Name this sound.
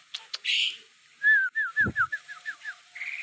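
bulbul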